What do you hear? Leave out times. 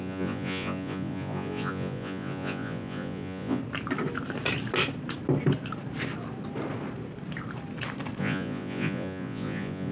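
Close-up eating sounds of chewing chicken adobo and napa cabbage: soft wet mouth clicks and smacks.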